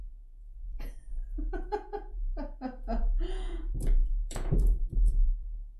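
A woman's short wordless vocal sounds, a quick run of voiced syllables, then a few noisy thumps and rustles, the loudest about four and a half seconds in.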